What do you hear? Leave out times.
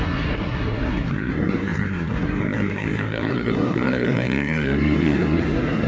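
TM Racing 250 motocross bike's engine running hard on the track, its pitch rising and falling as the throttle is worked and gears change, over a steady low rumble.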